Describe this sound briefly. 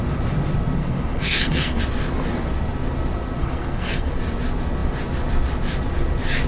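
A handful of short, faint scratching strokes of a pen sketching on a drawing surface, with near silence between them.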